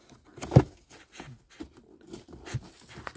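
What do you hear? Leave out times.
Plastic clicks, knocks and rustling as the car's old cabin air filter is worked out of its housing behind the glovebox.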